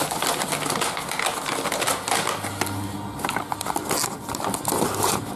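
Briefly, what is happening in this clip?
Irregular clicking and rustling handling noise from a hand-held camera being moved about, with many small clicks in quick succession.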